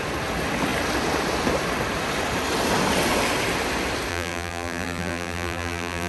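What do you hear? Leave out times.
Gentle surf of a calm Black Sea.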